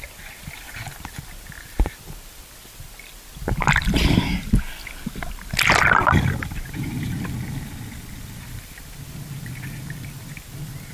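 Underwater sound picked up by a diver's camera in murky fresh water: a low rumble of moving water, a sharp click about one and a half seconds in, and two loud bursts of rushing water noise about three and a half and five and a half seconds in.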